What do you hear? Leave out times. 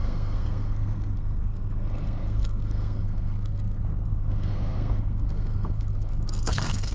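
Boat engine running steadily with a low hum, under a haze of wind and water noise.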